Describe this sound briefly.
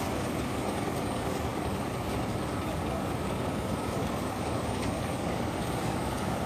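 Lovejeet Crop Star combine harvester running steadily as it cuts paddy: its diesel engine works together with the turning reel, header and threshing gear in one continuous, even machine noise.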